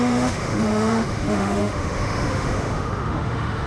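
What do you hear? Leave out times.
Enduro dirt bike engine pulling up in pitch and dropping back again and again as it accelerates and shifts on the trail, over a steady low rumble.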